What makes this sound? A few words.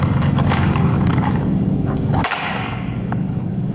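marble run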